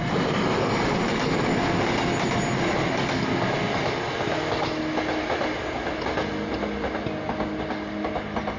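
Two-car KiHa 11 diesel railcar set passing, its wheels clicking rapidly over the rail joints. The sound swells about half a second in and eases off in the second half.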